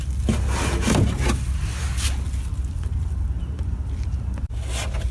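A plastic trim tool prying at the fender liner cover in a minivan's wheel well: a few light plastic clicks and one sharp snap just over half a second in, over a low steady rumble.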